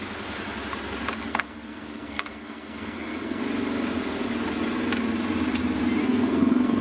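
A low, steady engine-like rumble that grows louder about halfway through, with a few faint clicks.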